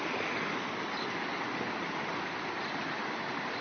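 Muddy floodwater from an overflowing stream rushing over a road, a steady, unbroken rushing noise.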